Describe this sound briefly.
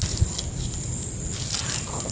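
Cooked crab shell and legs being cracked and pulled apart by hand: a run of small irregular cracks and snaps, with aluminium foil crinkling under the crab.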